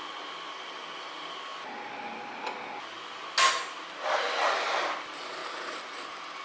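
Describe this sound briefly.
CNC router (Woodpecker DP1212) sounding a steady machine hum with a faint high whine.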